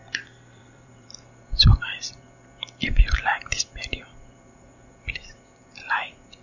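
Unintelligible close-microphone whispering with mouth sounds: a few small wet clicks early on, then breathy whispered bursts, some with low thumps as the breath hits the microphone.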